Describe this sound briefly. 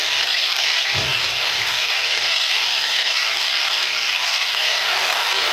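Tomato and onion paste frying in hot oil in a kadai, giving a loud, steady sizzle.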